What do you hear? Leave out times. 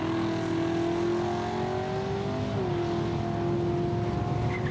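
1968 Oldsmobile V8 engines at the drag strip.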